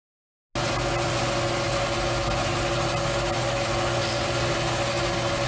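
A steady mechanical running sound with a constant low hum and a few unchanging tones, like an engine idling or a workshop machine running. It starts abruptly about half a second in and cuts off sharply near the end.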